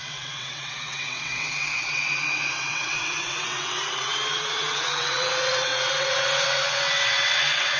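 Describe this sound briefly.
Dremel MultiPro 395 Type 6 variable-speed rotary tool, its brushed motor running with no chuck fitted.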